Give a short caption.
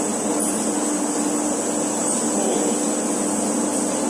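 Steady hum and whir of a rotary-arm stretch-wrapping machine running as it wraps film around a filled big bag on a pallet.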